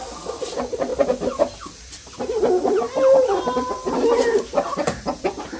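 Chickens clucking: a run of short clucks, with a longer drawn-out call in the middle.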